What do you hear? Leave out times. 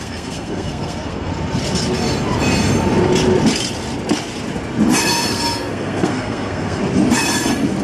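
CP Class 1400 diesel locomotive running past with a flat wagon.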